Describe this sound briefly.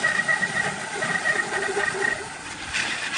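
Bandsaw cutting through a thick block of wood: a steady hiss of the blade with a whine that comes and goes, swelling and easing as the wood is fed.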